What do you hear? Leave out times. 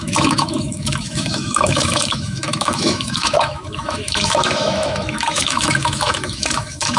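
Hands squeezing and rubbing a lump of soft, wet cement in a basin of water: irregular sloshing, splashing and dripping as the cement crumbles into the water.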